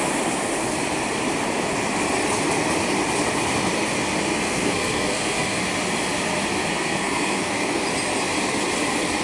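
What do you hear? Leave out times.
Freight train passing: a locomotive and a long line of wagons rolling over the rails, a steady loud rumble and hiss of wheels on track.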